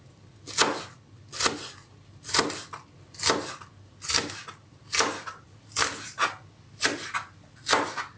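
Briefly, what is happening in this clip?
Chef's knife chopping hot green peppers on a plastic cutting board.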